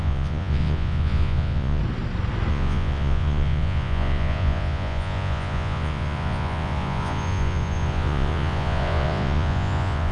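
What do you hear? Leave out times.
Riding noise on a Yamaha Aerox scooter in city traffic: wind on the microphone over a steady low rumble of engine, tyres and surrounding vehicles.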